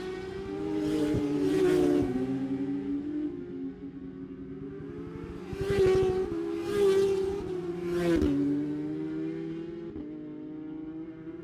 Scarborough, UK - motorcycle road racing 2017 ... 1000cc ...
1000cc practice ... odd numbers ... Bob Smith Spring Cup ... Olivers Mount ... Scarborough ... open lavaliers mics clipped to sandwich box ...